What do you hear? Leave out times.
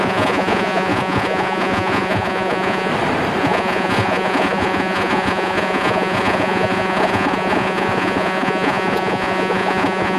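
Steady rushing roar of a large waterfall, the Salto Grande on the Paine River, with no change in level.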